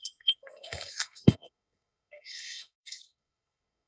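Handling noise from a participant's open microphone on a video call: a few small clicks and short high chirps, a sharp knock about one and a half seconds in, then two short bursts of hiss.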